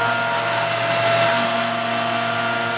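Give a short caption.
A CNC milling machine, a converted RF45 mill, cutting panels into a 1911 pistol slide with a small end mill.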